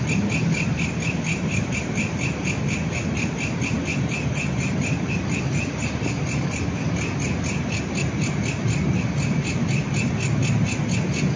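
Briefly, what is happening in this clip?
Crickets chirping in a fast, even, unbroken rhythm, faint, over a low background rumble.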